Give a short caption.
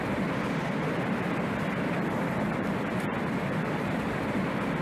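Steady rushing roar of strong wind around a tornado.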